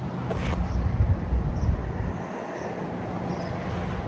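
Outdoor ambience: a steady traffic hum with wind buffeting the microphone, and faint high chirps about once a second.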